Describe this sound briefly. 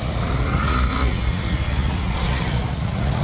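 Off-road motorcycle engines revving up and dropping back again and again as the bikes accelerate and slow through a dirt course.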